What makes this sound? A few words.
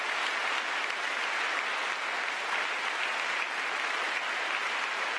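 applause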